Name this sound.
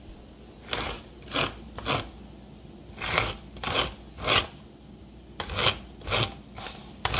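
corn cutter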